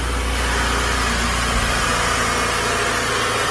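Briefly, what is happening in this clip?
Honda Civic's swapped-in GSR B18C 1.8-litre DOHC VTEC four-cylinder idling steadily after starting right up on a new main relay.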